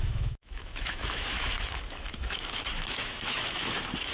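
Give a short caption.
Leafy brassica greens rustling and crackling as they are handled and snapped off by hand, with many quick crisp snaps of leaves and stalks.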